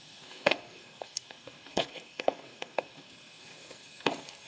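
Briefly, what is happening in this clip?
Hands handling a small cardboard earbud box, trying to get it open: scattered sharp taps, clicks and scrapes of fingers on the packaging.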